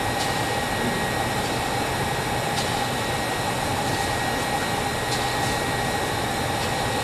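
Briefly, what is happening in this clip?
Steady hum and rushing air of a large aircraft hangar's machinery and ventilation, with a faint steady whine and a few faint clicks.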